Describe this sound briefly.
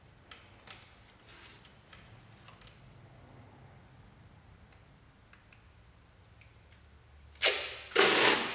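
Green masking tape being pulled off the roll.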